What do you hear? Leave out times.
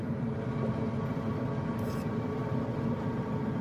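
Electric band saw running with a steady motor hum while its blade cuts through grass carp.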